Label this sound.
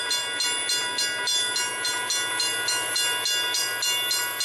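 train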